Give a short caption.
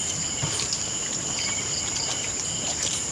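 Crickets chirring in a steady, high-pitched drone.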